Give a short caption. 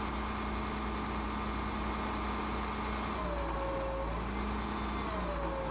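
Ford F8000's 8.3-litre six-cylinder diesel engine running steadily, its pitch stepping up and down several times as the hydraulic aerial boom is worked.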